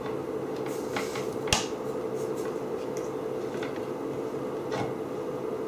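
A few small clicks and taps from handling things on a workbench, the sharpest about two seconds in, with fainter ticks after it, over a steady low hum.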